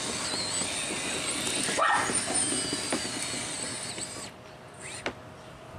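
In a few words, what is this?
dog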